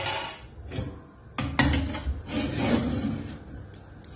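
Shallow frying pan with a flatbread in it being slid across the metal grate of a gas hob, scraping and rubbing, with two sharp clicks about one and a half seconds in.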